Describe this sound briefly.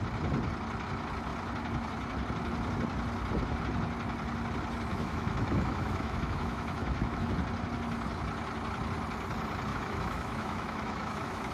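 Diesel engine of a 1995 International 4900 crane truck running steadily while the hydraulic crane boom is raised.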